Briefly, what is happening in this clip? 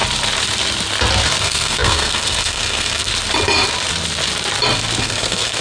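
Egg and wide rice noodles sizzling steadily in hot oil in a wok as they fry to a golden brown.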